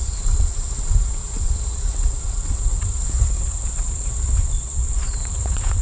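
Steady high-pitched drone of an insect chorus, with a steady low rumble on the microphone and a few footsteps on the trail toward the end.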